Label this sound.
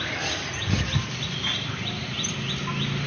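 bird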